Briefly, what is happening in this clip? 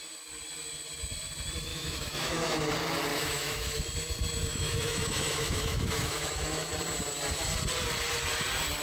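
F450 quadcopter's four brushless motors and propellers buzzing in flight, the pitch wavering up and down as the motors speed up and slow down.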